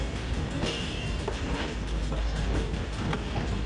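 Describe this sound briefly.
Passenger train cars rolling past close by, their steel wheels clicking steadily over the rail joints.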